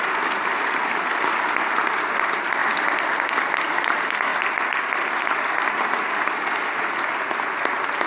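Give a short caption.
A large audience applauding steadily, a dense, even patter of many hands.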